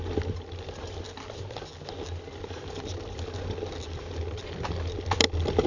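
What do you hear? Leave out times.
Mountain bike riding fast over a rough forest trail, picked up by an on-board action camera: a continuous rumble of tyres and frame vibration with irregular rattles and knocks as the bike hits bumps.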